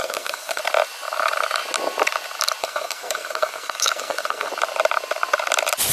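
A hand scraper scraping old silicone sealant off a school bus's roof around the stove flue: a run of irregular scrapes and clicks. About five and a half seconds in it gives way to a sudden rush of noise.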